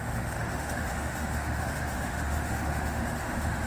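Steady low rumble with an even hiss over it, with no distinct event standing out.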